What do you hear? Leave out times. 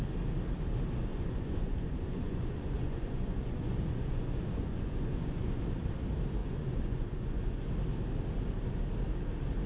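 Ford Fiesta 1.0 EcoBoost driving steadily at speed: an even, unbroken mix of tyre, wind and engine noise, heavy in the low end.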